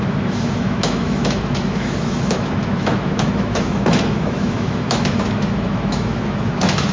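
Scattered light clicks and knocks, the loudest about three and a half seconds in, as a magnet-held side panel of a CNC mill's dust tray is handled and worked loose. A steady low hum runs underneath.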